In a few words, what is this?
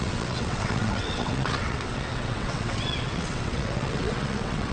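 outdoor ambience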